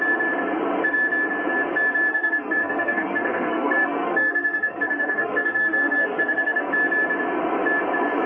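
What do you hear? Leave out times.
Morse code from the M12 Russian spy station on 14951 kHz, played through a Kenwood R-1000 shortwave receiver: a single tone keyed on and off in dots and dashes over a steady shortwave hiss.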